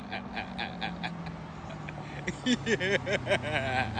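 Dodge Challenger SRT 392's 6.4-litre HEMI V8 running through a muffler-deleted exhaust with 4-inch quad tips as the car rolls slowly closer. Its deep exhaust note dips a little in pitch early on, then grows steadily louder as it approaches.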